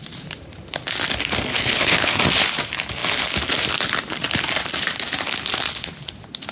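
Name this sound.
plastic packaging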